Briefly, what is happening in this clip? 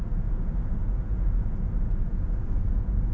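A car being driven: a steady low rumble of tyres and engine.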